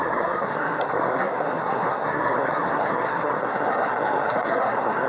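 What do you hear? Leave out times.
Steady road and engine noise inside a moving car's cabin.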